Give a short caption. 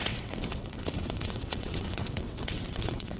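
A small fire of twigs crackling, with irregular sharp pops over a soft steady hiss.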